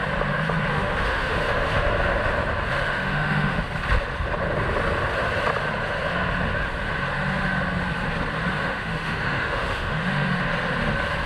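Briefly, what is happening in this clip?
Sea-Doo jet ski running steadily at speed, its engine and jet drone mixed with wind on the microphone, with a few brief thumps.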